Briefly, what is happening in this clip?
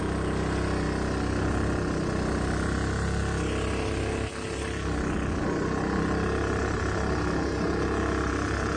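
Mud-Skipper longtail mud motor's modified Honda GX200 single-cylinder engine, fed by a Tillotson TCT mechanical fuel injection carburetor, running steadily while driving the jon boat on the water.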